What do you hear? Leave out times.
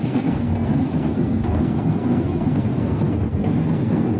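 A band of many snare drums and bass drums drumming together while walking in procession: a dense, steady, unbroken beat.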